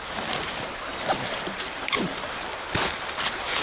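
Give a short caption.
Backpack strap buckles and webbing being worked by hand: a handful of sharp plastic clicks.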